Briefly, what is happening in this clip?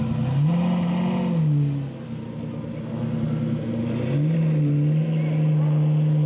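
Lamborghini Murciélago's 6.2-litre V12 settling from a rev into a steady idle.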